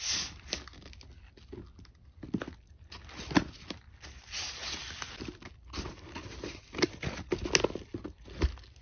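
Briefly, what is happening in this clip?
Packing paper rustling and crinkling as it is handled inside a new handbag, with scattered sharp clicks and knocks.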